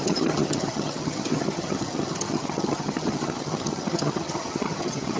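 Stick fire crackling in a small metal wood stove, with many small irregular pops over a soft hiss and one sharper pop about half a second in.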